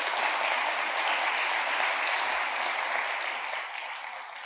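Conference audience applauding steadily, fading in the last second.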